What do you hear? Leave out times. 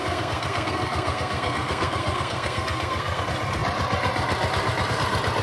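Single-cylinder diesel engine of a two-wheel power tiller running with a fast, even chugging beat.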